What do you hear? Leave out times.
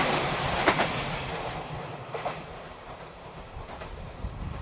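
A 117-series electric multiple unit passing close by.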